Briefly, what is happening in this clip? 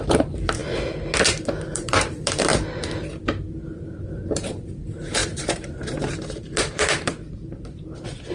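Clear plastic protective film rustling and crinkling as it is handled and pulled off a phone, among scattered sharp clicks and taps of the phone and its cardboard box.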